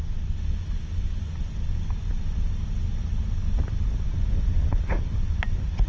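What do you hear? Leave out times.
Bass boat under way: a steady low rumble of its outboard motor and the wind on the microphone, with a few sharp clicks and knocks.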